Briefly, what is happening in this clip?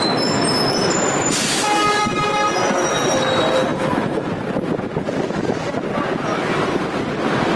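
Steady downtown street noise.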